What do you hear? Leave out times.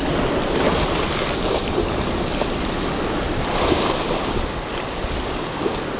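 Sea surf surging and breaking against a rocky shore, with wind buffeting the microphone.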